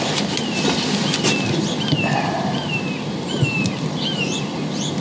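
A small bird calling over and over, a short falling chirp about twice a second, over a faint steady tone, with a few light clicks.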